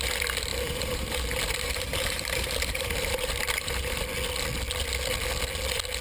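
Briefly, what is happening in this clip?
Mountain bike descending a dirt forest trail at speed: wind buffeting the handlebar-mounted action camera's microphone and tyres and frame rattling over the rough ground make a loud, steady rush with a deep rumble and a constant hum.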